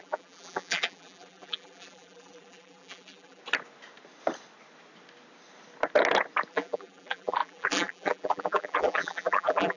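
Plastic drink bottle being handled and crinkled close to the microphone. A few scattered clicks come first, then a dense run of crackling and clicking in the last four seconds.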